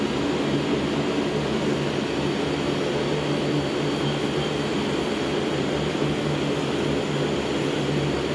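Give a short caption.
Cockpit noise of a C-130J Super Hercules: the steady drone of its four turboprop engines and propellers, with a low hum that shifts abruptly in pitch and level several times.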